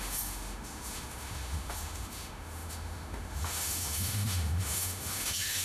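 A dog jumping up against a wooden door: scattered knocks and scrapes of its paws and claws on the door and the tiled floor, busier in the second half, with the sharpest knock near the end.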